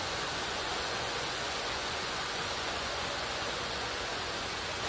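Steady, fairly loud hiss spread evenly from low to high pitches, with no distinct hits or voices; it swells slightly near the end.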